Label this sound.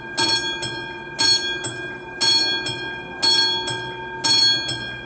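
crossing bell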